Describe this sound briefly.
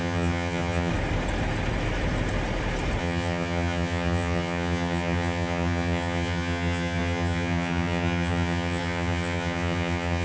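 Diesel engine of a car transporter truck idling steadily.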